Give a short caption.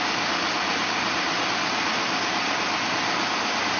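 Wide double-belt sander running with a steady, even machine noise from its motors, sanding belts and feed conveyor.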